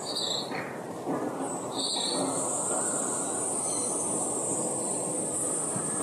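A steady, high-pitched insect trill that comes in about two seconds in, with two short high chirps before it, over a low background hum.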